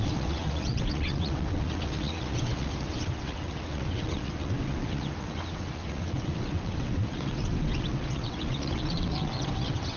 Soundscapes > Nature
countryside-day-breeze and birds 1
ambiance recorded in a farm near a route. Very few vehicles passing by.
ambiance, birds, breeze, countryside, sunny